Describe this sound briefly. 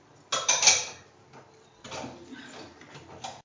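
An orange half being twisted on a plastic hand citrus juicer: ticking and rubbing of plastic with squishing fruit.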